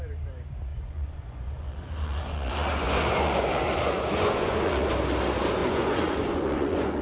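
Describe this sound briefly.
Jet engine noise from a six-ship formation of US Air Force Thunderbirds F-16 fighters flying past.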